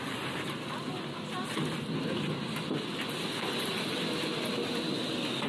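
A few sharp knocks and clatters from cases of bottled water and donated goods being handled inside a box truck, over steady background noise. The two loudest knocks come about one and a half seconds in and near the end.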